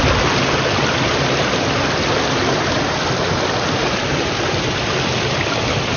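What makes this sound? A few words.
creek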